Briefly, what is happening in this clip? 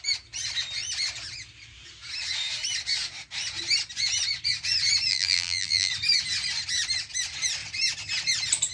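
A group of small birds keeps up a harsh, chattering squawking, many short calls overlapping without a break.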